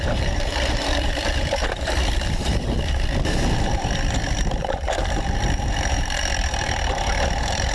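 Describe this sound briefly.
Onboard sound of a Votec downhill mountain bike running down a dirt trail: heavy wind buffeting on the GoPro microphone over tyre scrape and bike rattle.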